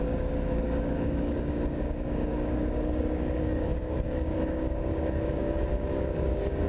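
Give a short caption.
A 1992 Jeep Cherokee XJ's 4.0 HO straight-six, with a Flowmaster muffler, heard from inside the cabin while driving.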